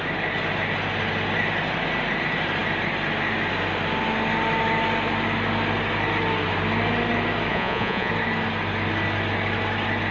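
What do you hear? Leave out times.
Diesel engine of a walking excavator running under hydraulic load, its note stepping up and down as the boom and legs move.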